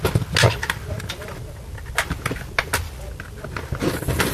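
Plastic housing of an Eachine EV100 FPV goggle clicking as its snap-fit seam is pried open, one sharp snap at the start and scattered softer clicks after it.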